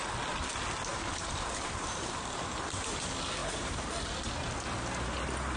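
Road ambience as a group of Moulton small-wheeled bicycles rides past: a steady hiss with scattered light clicks, and faint voices.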